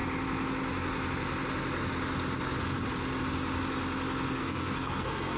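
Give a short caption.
Diesel engine of a Case backhoe loader running steadily while the backhoe digs soil and loads it into a trolley.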